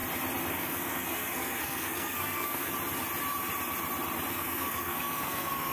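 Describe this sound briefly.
Diesel-powered homemade band sawmill running steadily with a continuous low mechanical hum.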